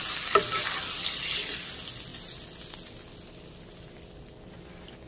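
Oil sizzling in a frying pan around breaded fish fillets as they finish frying, with a light clink of the spatula against the pan about half a second in. The sizzle fades away over the last few seconds.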